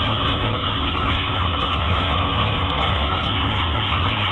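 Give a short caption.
Motorcycle engine running steadily while riding along, heard from on the bike.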